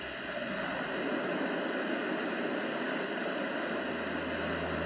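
Fast-moving floodwater rushing over a flooded road: a loud, steady rush of turbulent water. A low hum joins in near the end.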